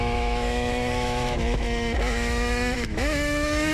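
A Suzuki GSX-R600 sportbike and a Dodge Charger Scat Pack running side by side, heard from inside the car. A steady engine tone holds, dips briefly about three seconds in, then climbs steadily as the revs rise.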